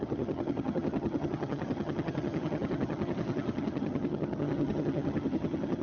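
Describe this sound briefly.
Bell UH-1 "Huey" two-bladed military helicopter hovering low, its main rotor giving a steady, rapid blade beat over the turbine, while it hoists a casualty stretcher on a cable.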